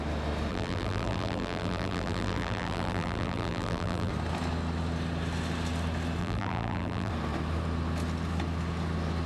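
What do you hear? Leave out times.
Diesel engine of a high-reach demolition excavator running steadily under load, while its hydraulic crusher jaw chews reinforced concrete.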